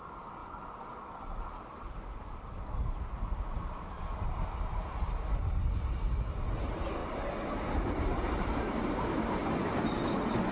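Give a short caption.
Tram arriving at a stop: the rumble of its wheels on the rails grows louder.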